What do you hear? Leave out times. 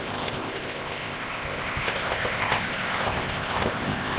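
HO scale model train, a model diesel locomotive pulling double-deck coaches, rolling along the track.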